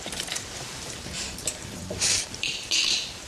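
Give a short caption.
Go stones clicking on the wooden board and against each other as hands move and rearrange them to count a finished game: a handful of separate clicks.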